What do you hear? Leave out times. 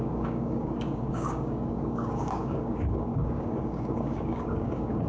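People chewing and biting fried food, with scattered soft crunches and clicks over a faint steady hum.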